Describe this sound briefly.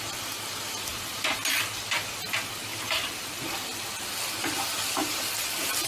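Sausage pieces and onions sizzling in hot oil in a pan while a spatula stirs them.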